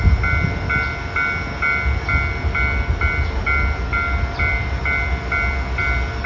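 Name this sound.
warning bell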